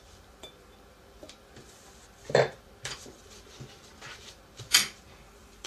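Tableware handled on a wooden tabletop: a wine glass set down and things moved about, with two sharp knocks about two and a half seconds apart and a few lighter clicks and taps.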